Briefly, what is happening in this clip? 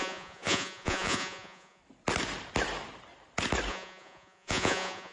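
Lesli Stadium Wave 188-shot compound firework battery firing.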